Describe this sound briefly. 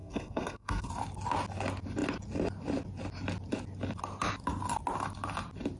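A person biting and chewing lumps of gray clay.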